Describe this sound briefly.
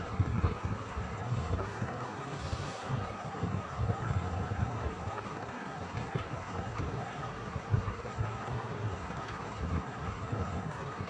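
Chalk tapping and scraping on a blackboard as a heading is written, with a few brief sharp clicks. Under it runs a steady background hum and hiss.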